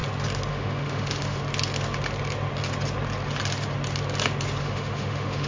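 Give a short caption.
Paper crinkling and rustling in short crackles as a sheet is folded and its creases pressed down by hand into an origami crane.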